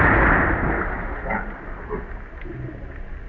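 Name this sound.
gun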